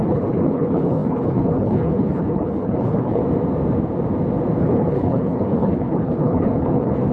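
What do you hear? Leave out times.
Airbus A320 cabin noise in flight: the steady roar of the jet engines and rushing airflow heard from a window seat, with a constant drone tone running through it.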